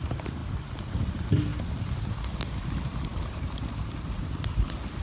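A small wood campfire crackling faintly, with a handful of scattered sharp pops, under a steel pot of water at a steady boil.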